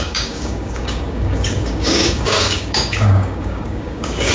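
Metal spoons and chopsticks clicking and scraping against ceramic bowls and a frying pan during a meal, in scattered short clinks with a few brief louder scrapes around the middle and near the end.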